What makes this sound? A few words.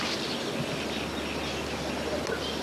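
ambience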